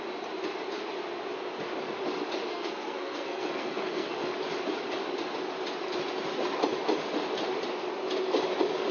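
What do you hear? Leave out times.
JR West 113-series four-car electric train running past, its wheels clicking irregularly over rail joints and points over a steady rumble. It grows louder as it comes near.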